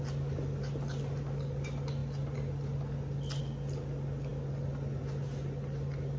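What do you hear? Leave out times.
A steady low hum in a small room, with faint scattered clicks and soft squishing of someone chewing a sandwich.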